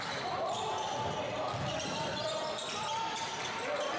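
Live basketball game sound: voices of the crowd and players over a steady hubbub, with a basketball being dribbled on the court.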